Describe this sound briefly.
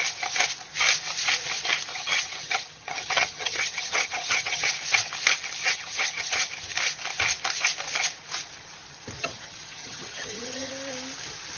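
Chopped onion, garlic and ginger frying in oil in a nonstick pan, sizzling, while a wooden spatula stirs and scrapes against the pan in quick clicks.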